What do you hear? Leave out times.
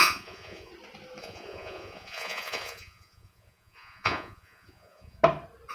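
A metal spoon stirring cooking greens in a stainless steel kadai, clinking and scraping against the pan many times, with some liquid sloshing.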